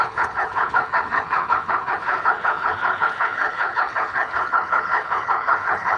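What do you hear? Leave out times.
Youchoos DCC sound decoder in a Hornby model of the Coronation-class steam locomotive 46256 Sir William Stanier, playing steam exhaust chuffs through the model's small speaker as it runs: a steady, rapid, even beat.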